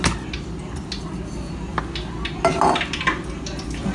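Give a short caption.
Metal salmon can tapping and scraping against a plastic mixing bowl as the fish is shaken out of it: a scatter of light clicks and knocks.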